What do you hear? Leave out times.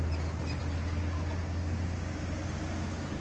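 A large truck's engine passing close and pulling away: a strong low drone that slowly fades, over steady road traffic noise.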